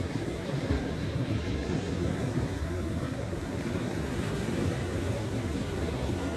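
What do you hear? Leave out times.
Ocean surf breaking and washing up a sandy beach, a steady rushing, with wind rumbling on the microphone.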